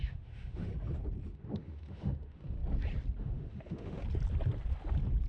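Wind buffeting the microphone over water slapping against a small boat's hull, an uneven low rumble with scattered brief splashy noises.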